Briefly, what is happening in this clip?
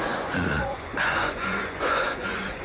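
A man gasping and panting hard for breath.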